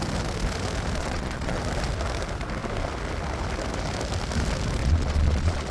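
Steady low rumble of a car driving on a highway, heard from inside the cabin, swelling briefly about five seconds in.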